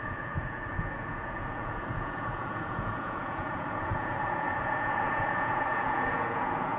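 F-22 Raptor's twin Pratt & Whitney F119 turbofan engines at taxi power: a steady jet whine over a rushing roar, growing slowly louder as the jet rolls closer.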